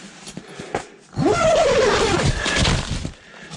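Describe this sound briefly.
Rustling and handling noise as gear is moved about inside an insulated ice-fishing shelter, with light clicks and knocks.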